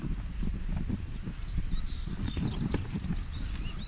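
Low, irregular thuds and rustling from cattle moving and feeding at a bush close by. From about halfway a small bird chirps in quick, short, high notes.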